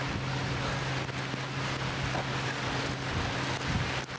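Rain falling steadily, a dense even hiss, with a steady low hum running beneath it.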